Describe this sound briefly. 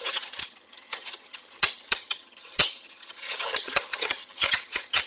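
Disposable lab gloves crinkling and snapping as they are pulled on, in several spells of rustling with sharp clicks between them.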